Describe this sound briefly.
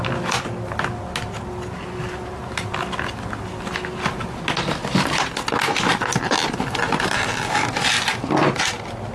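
Stiff clear plastic blister pack being cut along its edge and pried open by hand.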